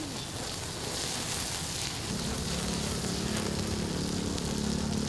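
Seafood sizzling on a hot griddle under the hiss of a gas blowtorch and open flames as it is flambéed. A steady low hum joins about two seconds in.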